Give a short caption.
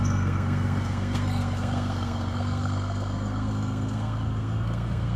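Pickup truck engine running steadily as it pulls away towing a trailer loaded with a mini excavator, slowly fading with distance.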